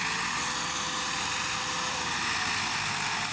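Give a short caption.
Massey Ferguson 260 tractor diesel engines running, one pulling a heavily loaded sugarcane trolley.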